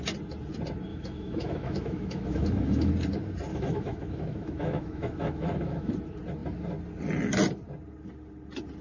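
Tata Ace mini-truck moving slowly, its engine and road rumble heard from inside the cab, with scattered clicks and rattles. A short, loud burst of noise comes near the end, and after it the sound is quieter.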